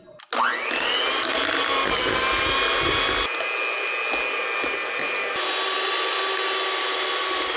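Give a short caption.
Electric hand mixer running, its beaters blending custard cream into whipped cream in a glass bowl.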